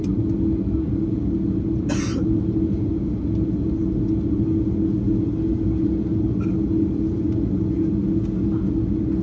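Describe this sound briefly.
Steady jet airliner cabin rumble of a Qantas Airbus A330, with a constant low drone from the engines.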